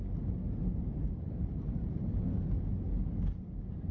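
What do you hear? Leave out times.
Airbus A320 cabin noise on the takeoff roll, heard from a window seat over the wing: the engines at takeoff power and a steady rumble from the wheels on the runway.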